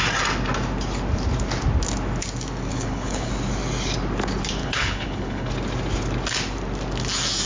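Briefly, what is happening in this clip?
Snap-blade utility knife cutting the plastic wrapping around a stack of books, with rustling and crinkling of the wrap and a few sharp clicks.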